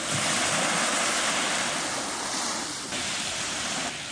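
Small sea waves breaking and washing up a pebble shore, swelling about a second in and slowly ebbing away.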